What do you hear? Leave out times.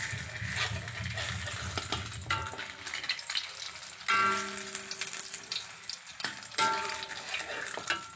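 Omelette frying in hot oil in a wok, sizzling steadily, while a metal spatula scrapes and knocks against the wok at irregular intervals, each strike ringing briefly off the pan.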